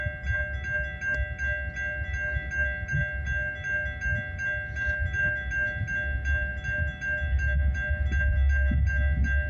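Railroad grade-crossing bell ringing steadily at about two strokes a second while the warning lights flash, with a low rumble underneath that grows toward the end.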